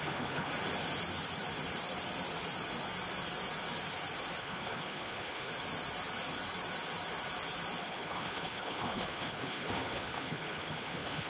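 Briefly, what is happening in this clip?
Metal lathe running while a twist drill bores into a spinning stainless steel workpiece, giving a steady high hiss over the machine's hum.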